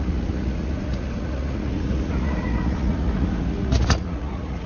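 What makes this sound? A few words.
vehicle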